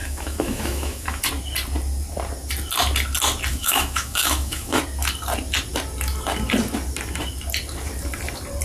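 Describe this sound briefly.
Close-miked eating: wet chewing and mouth clicks.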